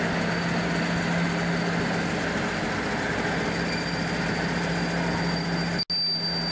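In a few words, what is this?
diesel locomotive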